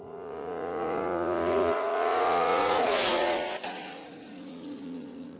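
Aprilia RSV4 1100 Factory's V4 engine through an SC Project GP-22 slip-on exhaust, in a high-revving flyby. It accelerates toward the listener with the pitch climbing, is loudest about two and a half seconds in, then the pitch drops sharply as it passes and a lower, quieter engine note trails away.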